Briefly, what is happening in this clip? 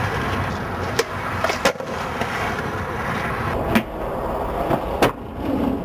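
Skateboard wheels rolling on concrete, broken by about five sharp clacks of the board popping and landing.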